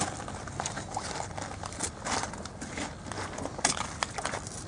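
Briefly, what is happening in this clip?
Footsteps crunching and shifting on a stony gravel riverbank, in irregular bursts of sharp crunches, while a hooked fish is played and netted.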